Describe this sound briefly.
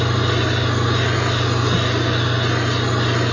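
Handheld gas torch with a fan-shaped flame-spreader tip, burning with a steady rushing hiss of gas and flame.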